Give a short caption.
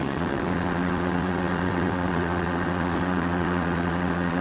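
Rear-loader compactor garbage truck's diesel engine running steadily.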